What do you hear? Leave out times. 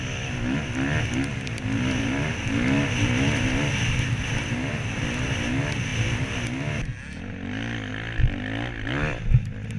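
Suzuki RM-Z450 four-stroke single-cylinder dirt bike engine running hard, its pitch rising and falling with the throttle.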